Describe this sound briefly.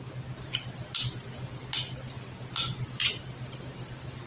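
A thin metal tool scraping across a small stamped metal plug contact in five short, sharp strokes.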